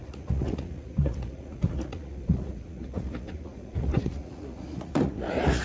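Soft, slow footsteps on a wooden floor, one quiet thump about every two-thirds of a second. About five and a half seconds in comes a brief rustling swish as a hand pushes against a white fabric door curtain.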